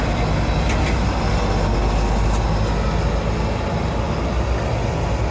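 Heavy trucks passing on a highway: a steady, even traffic rumble.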